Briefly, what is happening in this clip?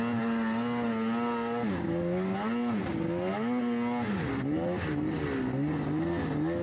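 Snowmobile engine running hard under load, its pitch held level for stretches and, in between, rising and falling quickly over and over as the throttle is worked. A steady rush of track and wind noise runs beneath it.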